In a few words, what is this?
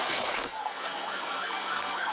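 police siren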